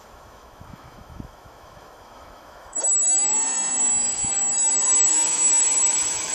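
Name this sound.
model airplane motor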